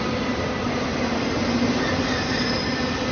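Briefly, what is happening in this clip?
CSX autorack freight train rolling past, a steady rumble of wheels on rail.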